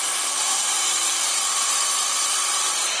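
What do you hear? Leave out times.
Handheld circular saw cutting through a granite slab.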